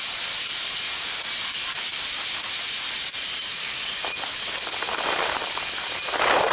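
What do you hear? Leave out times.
Milwaukee angle grinder with a diamond blade running at speed, grinding the curved edge of a tile to shape a round hole: a steady high hiss and whine.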